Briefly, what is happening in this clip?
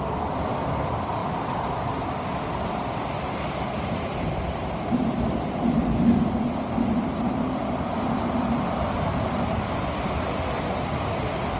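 SMRT CT251 metro train running underground, heard from inside the car: a steady rumble of wheels on rail.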